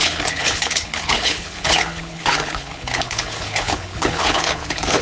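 Metal tongs tossing snow crab legs and potatoes in Cajun butter sauce in a stainless steel pot: hard shells clack against the pot and the tongs in an irregular run of clicks, with wet stirring.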